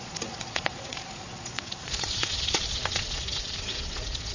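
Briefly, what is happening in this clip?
Pork belly with onion and mushrooms sizzling and spitting in oil in a frying pan over a gas burner, with the clicks and scrapes of metal tongs turning the pieces. The sizzle swells and softens several times.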